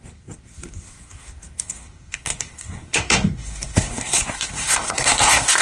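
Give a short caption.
Marker scratching on a paper card as small grid squares are coloured in.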